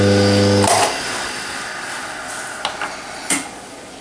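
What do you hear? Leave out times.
Schaublin 102 lathe running with a steady electric hum while a hardened steel riveter is pressed against the spinning brass clock wheel to rivet it onto its arbor.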